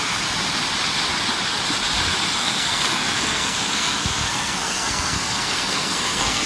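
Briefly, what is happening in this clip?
Waterfall pouring into a rock pool: a steady rush of falling water.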